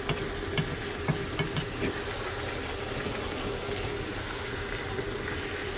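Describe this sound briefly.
Fish cakes, onion and chilies sizzling in seasoning sauce in a ceramic-coated frying pan while a wooden spoon stirs them.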